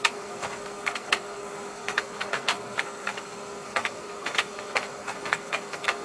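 Keys being typed on a computer keyboard: about twenty sharp clicks in uneven runs as a line of code is entered, over a faint steady hum.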